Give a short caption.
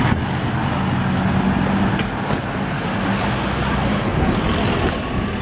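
A car driving past close by.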